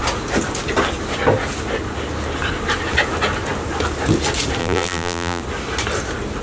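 Golden retriever puppies panting while they wrestle and scramble in play, with many short clicks and scuffles from paws and claws on a hard floor. The sharpest clicks come about a second and a half and about three seconds in.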